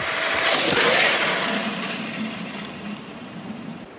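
Traxxas TRX-4 Bronco RC crawler driving in close over dry leaves: its electric motor and gears whining under the crunch and rustle of the tyres, loudest about a second in and then fading, with an abrupt drop just before the end.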